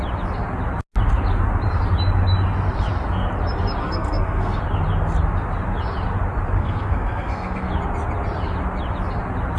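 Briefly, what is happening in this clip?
Small birds chirping over a steady background rumble.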